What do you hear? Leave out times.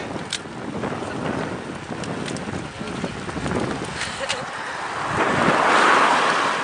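Wind rushing over the microphone of a camera carried on a moving road bicycle.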